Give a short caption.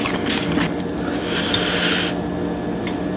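Sauce-coated crab leg shell being pulled apart by hand.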